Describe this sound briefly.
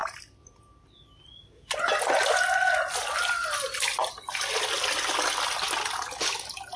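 Jackfruit chunks being lifted by hand out of a basin of water and dropped into a metal pot: water splashing and dripping, with scattered clicks and knocks.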